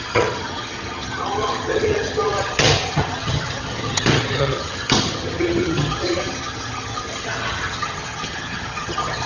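An infant babbling softly, in short bits, while several sharp knocks sound on a hard floor. The loudest knock comes about two and a half seconds in and the others are spread over the next couple of seconds. A low steady hum runs underneath.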